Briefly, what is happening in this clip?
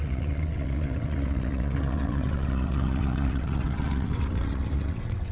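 Classic cars' engines running at low speed as the cars roll past one after another, a steady deep exhaust note throughout.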